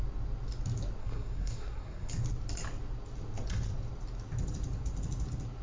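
Computer keyboard keys clicking: scattered single key presses, then a quick run of taps about four and a half seconds in.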